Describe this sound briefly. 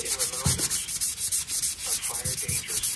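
Nevr-Dull wadding polish rubbed briskly back and forth on a pocket knife's steel blade, a rapid run of scratchy rubbing strokes as the blade is cleaned and polished.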